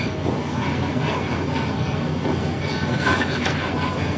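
Steady low rumble of commercial kitchen equipment, with a sharp click at the start and light scraping and clinking of a metal spoon stirring garlic in oil in a pan on a gas burner.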